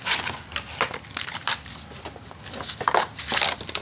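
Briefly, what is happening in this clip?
Slotted cardboard insert pieces being handled and laid down in a board-game box: light scraping and rustling of card with a few sharp taps.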